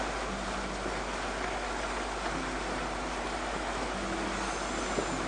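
Steady rush of water along a sailboat's hull under way, with wind buffeting the microphone.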